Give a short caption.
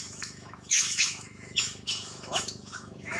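Dry leaf litter crackling irregularly under a walking macaque's feet.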